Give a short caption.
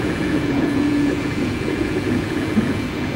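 MakerBot 3D printer running a print.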